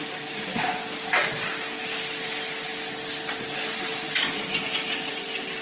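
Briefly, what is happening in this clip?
Rod-bending machine bending a steel rod into a rectangular table frame.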